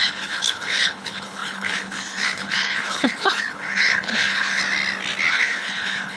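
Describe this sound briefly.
A large flock of gulls calling all at once, many overlapping squawks, over a steady low hum.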